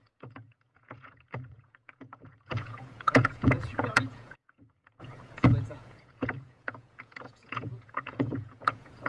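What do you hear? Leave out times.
A spinning reel being cranked as an angler fights a hooked fish from a kayak, with irregular clicks, knocks and rattles from the rod, reel and boat.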